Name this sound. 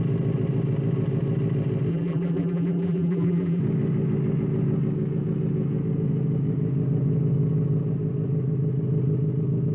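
motorcycle engine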